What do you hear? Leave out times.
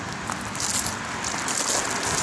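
Crackling, rustling footsteps through dry fallen leaves, growing slightly louder.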